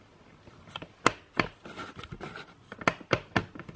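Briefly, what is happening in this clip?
Pen nib of a Huion WH1409 graphics tablet's P-80 pen tapping and sliding on the tablet's drawing surface: irregular light clicks and taps.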